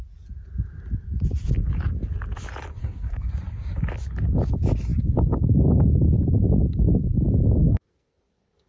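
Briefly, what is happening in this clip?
Footsteps crunching over loose, rocky gravel ground, with a heavy low rumble of wind buffeting the microphone.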